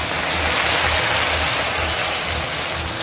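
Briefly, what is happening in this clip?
Batter-coated shredded cabbage deep-frying in hot oil: a loud, steady sizzle that slowly eases off.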